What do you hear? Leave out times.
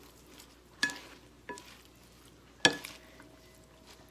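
Wooden salad servers tossing a salad in a bowl.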